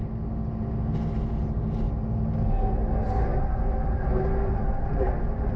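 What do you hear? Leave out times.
A loader's diesel engine running steadily at high throttle while its bucket pushes a load of hard, dry clay and chert rock.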